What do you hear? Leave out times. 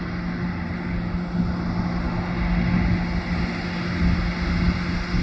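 John Deere 8400R tractor's six-cylinder diesel running steadily under load while pulling a disc harrow. It makes an even engine drone with a constant hum.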